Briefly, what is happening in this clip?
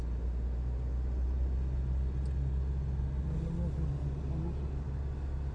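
Car engine and tyre noise heard from inside the cabin while driving: a steady low drone.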